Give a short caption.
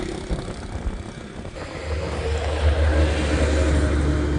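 Road traffic passing close by: vehicles go by one after another, each swelling and fading away.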